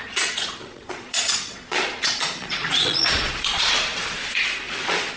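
Paper napkin crinkling and rustling as hands are wiped in it, a run of irregular sharp crackles that grows busier about halfway through.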